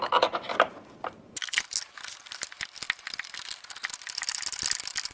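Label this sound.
handling noise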